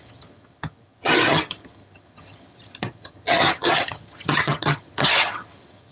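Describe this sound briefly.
Rotary cutter rolling through fabric against a cutting mat in a series of short strokes, with the fabric rustling as it is handled and smoothed between cuts.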